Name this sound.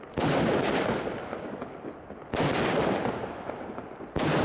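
fireworks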